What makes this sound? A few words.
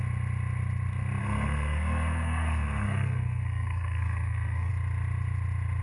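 motorcycle engine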